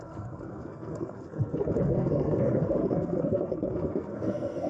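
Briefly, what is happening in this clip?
Underwater recording of a scuba diver breathing through a regulator.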